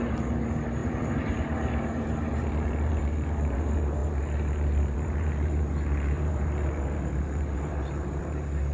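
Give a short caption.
Single-engine propeller plane flying overhead, its engine and propeller droning steadily.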